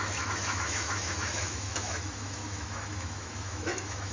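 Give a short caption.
Chicken curry sauce sizzling in an aluminium frying pan over a gas flame as a ladle stirs it, in rushes of crackle that come and go, with a few sharp knocks of the ladle on the pan. Under it runs a steady low hum.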